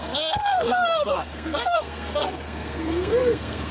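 A young man who cannot speak making wordless, emotional vocal sounds, his voice sliding up and down in short cries, then one rising-and-falling call near the end; he is overcome and weeping. A steady low hum runs underneath.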